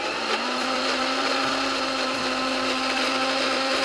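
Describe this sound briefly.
Electric mixer grinder (mixie) switched on and running with soaked urad dal, rice and a little water in its stainless steel jar, grinding them into vada batter.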